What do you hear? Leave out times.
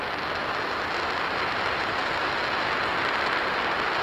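RS-25 liquid-hydrogen/liquid-oxygen rocket engine firing at full run on a test stand.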